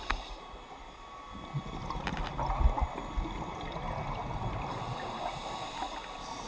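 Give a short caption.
Scuba diver's regulator breathing underwater.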